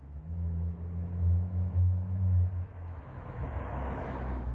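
A motor vehicle close by: a steady low engine hum for the first few seconds, then a rising rush of noise as it passes, loudest about four seconds in.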